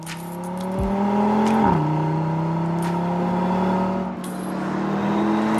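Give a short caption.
Audi RS3's 2.5-litre turbocharged five-cylinder engine pulling hard under acceleration.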